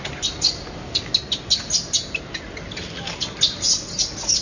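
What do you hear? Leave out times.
Newborn macaque giving distress cries.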